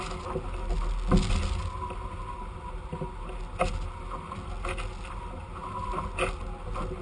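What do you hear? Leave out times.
Water rushing past and slapping against a sailing catamaran's hulls at speed through choppy water.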